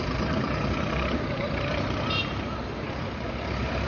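Busy street noise: a steady rumble of traffic mixed with the murmur of a crowd's voices, and one brief high-pitched beep about two seconds in.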